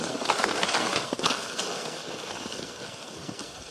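Crackling rustle of gear being handled close to the microphone, loudest in the first two seconds and then fading.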